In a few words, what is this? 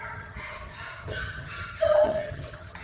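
dog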